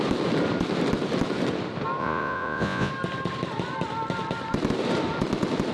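Fireworks display going off: a dense run of sharp cracks and bangs throughout, with high whistling tones of rising shells from about one and a half seconds in until about four and a half seconds in.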